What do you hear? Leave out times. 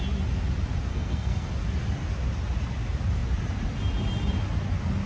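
Steady low rumble of city road traffic.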